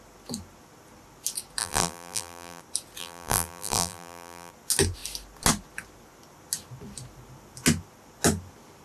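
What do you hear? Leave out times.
Lego-compatible plastic bricks clicking as they are pressed and snapped together by hand: about twenty sharp, irregular clicks, some in quick pairs.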